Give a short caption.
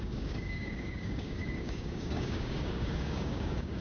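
Diesel freight locomotives and freight cars rolling past with a steady low rumble.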